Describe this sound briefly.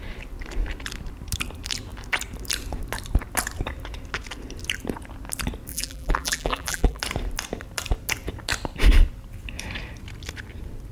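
Wet mouth sounds close on the microphone: fingers being sucked and licked, with many irregular smacks, pops and clicks of lips and tongue.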